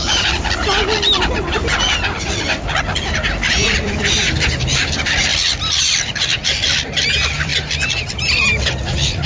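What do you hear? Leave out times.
A flock of black-headed gulls calling: many short calls overlapping without a break.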